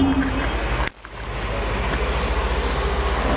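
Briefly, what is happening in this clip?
A steady, horn-like drone on one low pitch over a low rumble.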